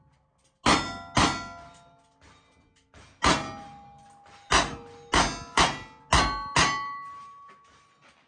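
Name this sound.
gunshots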